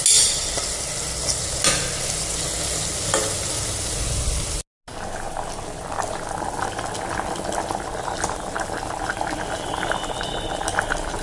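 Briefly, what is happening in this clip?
Tomato, onion and mint mixture sizzling in a steel pressure cooker as a steel spoon stirs it, with several sharp clinks of the spoon against the pot.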